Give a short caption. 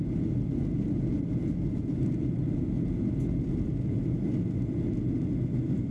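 Steady cabin noise of a Boeing 737-800 on approach, heard from a seat over the wing: a deep, even rumble of its CFM56 jet engines and airflow.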